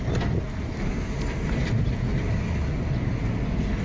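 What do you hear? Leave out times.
Wind buffeting the microphone, a low irregular rumble, with a few faint ticks.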